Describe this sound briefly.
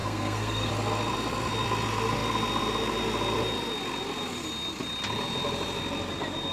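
JCB 3DX backhoe loader's diesel engine running as the machine digs and loads soil.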